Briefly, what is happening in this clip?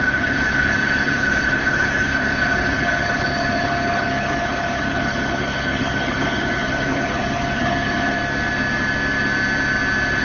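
Steady helicopter noise: a constant high turbine whine over a low rotor drone.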